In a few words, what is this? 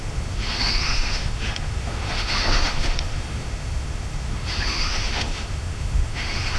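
fishing reel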